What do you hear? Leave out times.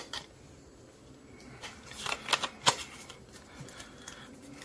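Pokémon trading cards being handled and flipped through by hand: faint sliding and rustling, with a handful of sharp card flicks spread through.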